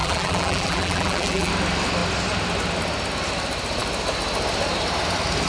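Avro Anson's twin piston engines running steadily, an even low drone with no change in pitch.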